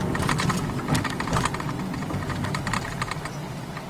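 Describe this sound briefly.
Road and drivetrain noise inside a moving car's cabin, a steady low hum.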